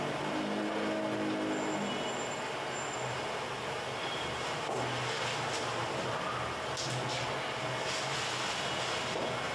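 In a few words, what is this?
room tone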